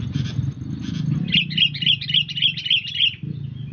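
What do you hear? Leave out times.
Sooty-headed bulbuls scuffling on the ground with wings flapping.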